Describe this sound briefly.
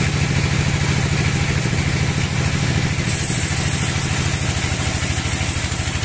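Sawmill log band saw running steadily while its blade rips lengthwise through a large teak log: a steady machine drone with the hiss of the blade cutting the wood.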